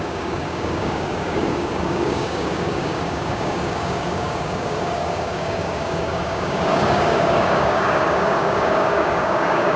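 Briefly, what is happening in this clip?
Z20500 double-deck electric train heard from inside the carriage while running at speed: a steady rumble of wheels on rail with a steady whine.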